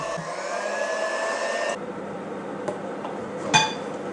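Electric hand mixer running at low speed in meringue, its motor whine rising slightly in pitch, then dropping away about two seconds in. A single sharp, ringing glassy clink comes near the end.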